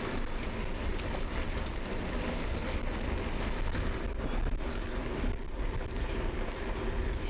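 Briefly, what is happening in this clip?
Wind buffeting the microphone over the steady rumble of a Kulana tandem bicycle's tyres rolling on asphalt, a loud, continuous rushing noise.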